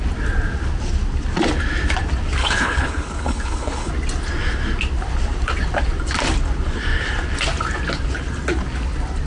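Harbour water lapping and sloshing against moored boats, with scattered light drips and ticks and two sharper knocks, one about one and a half seconds in and one about six and a half seconds in.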